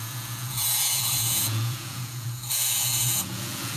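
A Mustang GT V8 idling with its idle air bypass hose pulled off, a way of keeping it running on a failed mass airflow sensor. Loud hissing of air rushing in through the open hose comes and goes three times, about every two seconds.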